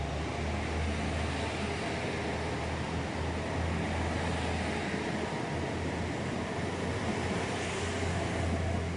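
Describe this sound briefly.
JR KiHa 110-series diesel multiple unit accelerating hard out of a station.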